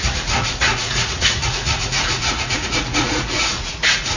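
Rag rubbing glaze onto a chalk-painted box: faint, quick, irregular scrubbing strokes, with one louder stroke about three and a half seconds in.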